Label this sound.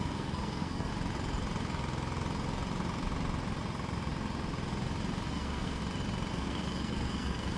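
jackhammer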